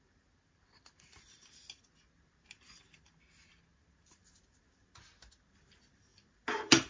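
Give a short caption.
Polystyrene foam packing and plastic wrap being handled.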